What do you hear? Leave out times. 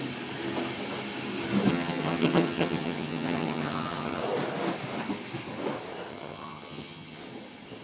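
Running noise of a moving sleeper train heard from inside the coach.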